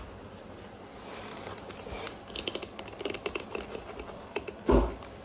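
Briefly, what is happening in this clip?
A metal pry tool being worked under a boot's stacked leather heel block.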